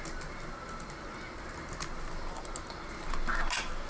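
Typing on a computer keyboard: scattered light key clicks, with a louder clack near the end.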